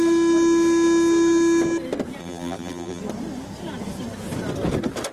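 A Paris Métro train's warning buzzer holds one loud, steady tone, then cuts off abruptly about one and a half seconds in. Quieter cab noise and voices follow.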